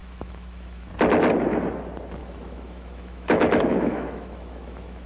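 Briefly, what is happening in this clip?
World War II submachine guns (German 9 mm MP40 'Schmeisser', Thompson .45 and M3 .45) firing on a range in short bursts.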